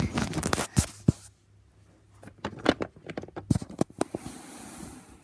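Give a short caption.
Small plastic toy pieces and a plastic playhouse being handled up close: irregular light clicks, knocks and scrapes.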